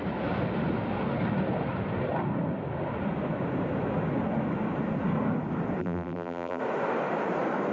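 Jet aircraft in flight: a steady, rushing engine rumble that dips slightly about two-thirds of the way through.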